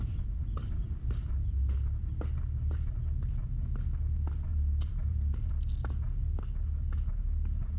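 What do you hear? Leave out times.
Strong wind buffeting the camera's microphone with a heavy, uneven low rumble.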